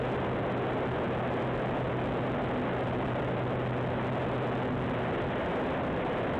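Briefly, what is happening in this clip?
Radian Pro electric glider's brushless motor and propeller humming steadily.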